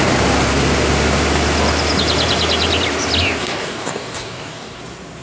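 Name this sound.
car engine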